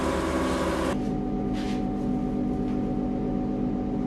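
Dual-action (DA) sander on a plastic bumper repair: the rasp of the pad on the surface stops about a second in. A steady machine hum carries on after that, with a couple of short hisses.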